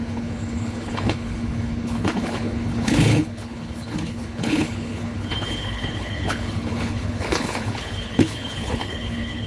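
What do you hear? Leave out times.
MAQI industrial sewing machine running steadily, stitching a seam through heavy waterproof canopy fabric, with a constant motor hum.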